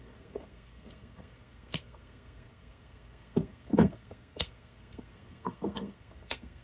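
Scattered faint clicks and knocks of hand work with tools on the opened plastic housing and wiring of a Keurig 2.0 coffee maker, the loudest a knock about four seconds in.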